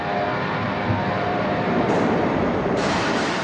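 Glass grinding and polishing machinery running: a steady industrial noise with faint hum tones. About two and a half seconds in, a brighter hissing noise joins it.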